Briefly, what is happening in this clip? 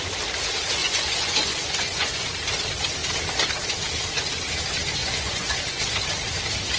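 Hailstorm with rain: a dense clatter of hailstones striking over a steady hiss of rain, with a low rumble of wind buffeting the microphone.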